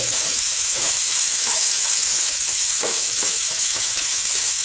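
Sliced ginger and onion sizzling in hot olive oil in a pan, stirred by hand: a steady frying hiss.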